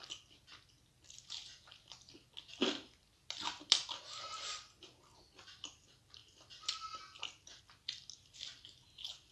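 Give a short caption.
Close-miked chewing and lip-smacking of a person eating rice and dal with her fingers: irregular wet clicks and smacks, a few louder than the rest.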